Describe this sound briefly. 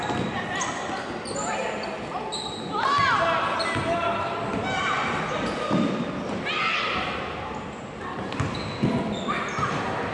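A basketball bouncing repeatedly on a hardwood gym floor during play, with players and spectators talking and calling out throughout, the whole echoing in a large gym.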